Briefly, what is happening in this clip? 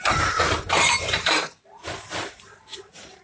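Metal kitchenware being handled: sharp clinks and knocks of a pot, lid and metal spoon at the stove.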